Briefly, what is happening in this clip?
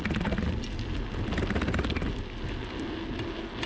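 Wind buffeting the microphone of a camera riding on a moving bicycle, with road rumble and several short rattles from bumps in the pavement.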